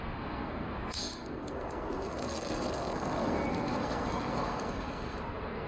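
One sharp, short click about a second in, then a few fainter clicks, over a low steady hiss.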